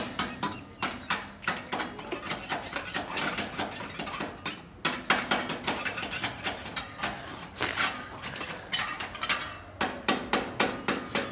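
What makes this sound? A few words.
paint scraper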